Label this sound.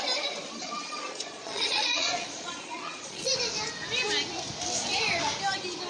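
rooster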